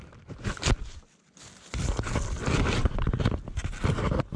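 Close handling noise on the camera's own microphone while a dog carries the camera in its mouth: knocks and scraping at first, then about two seconds in a dense, rough rustling and buffeting.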